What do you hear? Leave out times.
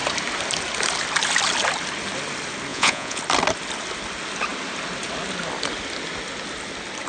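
Shallow sea water washing over sand, a steady hiss, with scattered light clicks of plastic toys being handled.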